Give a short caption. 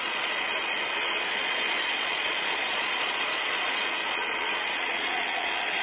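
Handheld craft heat tool blowing steadily, drying freshly applied metallic acrylic paint; a constant, even fan-and-air hiss with no change in pitch.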